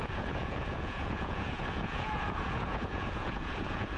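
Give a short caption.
Steady rush of wind over the microphone of a camera mounted on a road bicycle riding at racing speed.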